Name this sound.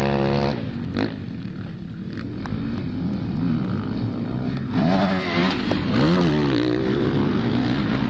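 motorcycle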